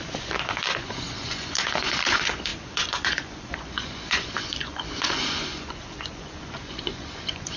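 A person chewing a Jelly Belly jelly bean close to the microphone: irregular soft clicks and crunches, busy for about five seconds and then thinning out.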